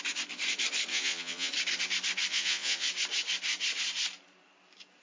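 Sandpaper rubbed by hand back and forth along a wooden board in quick, even strokes. The sanding stops about four seconds in.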